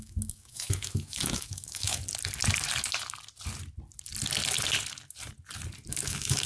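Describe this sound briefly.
Clear slime packed with small beads being squeezed and pressed by hand, giving crunchy, crackling squelches that come in repeated waves with short pauses between.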